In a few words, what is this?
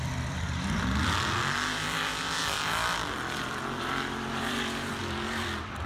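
truck engine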